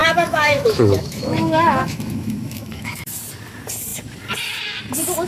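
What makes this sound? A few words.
handling noise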